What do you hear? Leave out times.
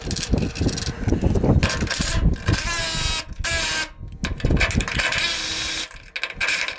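Cordless DeWalt drill running in several short bursts, driving fasteners to mount a rear-axle shock bracket to a steel frame. Before the drill starts, metal parts clink as they are handled.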